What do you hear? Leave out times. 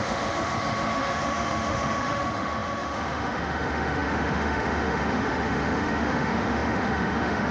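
550-horsepower Caterpillar diesel engine of a tub grinder starting: a faint hum.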